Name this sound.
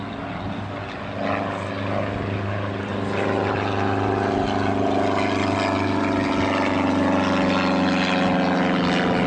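engine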